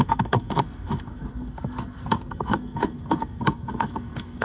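Ratcheting hand driver clicking, about four or five clicks a second, unevenly spaced, as a T30 Torx screw is hand-tightened into the tail light mount.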